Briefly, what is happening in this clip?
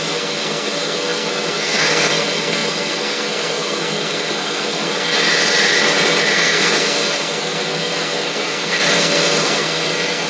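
Boxford lathe running steadily with a tool cutting metal on a turning part. After a short break, the lathe runs on while a ball-turning attachment cuts a ball end, with four brief louder rushes of cutting noise.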